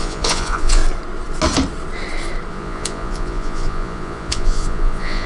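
A few light clicks and taps from a plastic slime tub as its lid is peeled off and set down on the table, the loudest about one and a half seconds in.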